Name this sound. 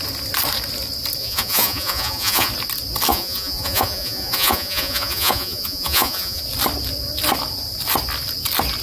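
knife chopping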